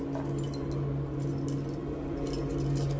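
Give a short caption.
Keys jangling and clicking at a door lock as it is being unlocked, in scattered light metallic clinks, over a steady low hum.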